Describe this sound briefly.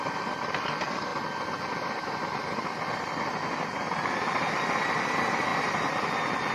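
Homemade used-oil stove burner running with air forced in through its side pipe.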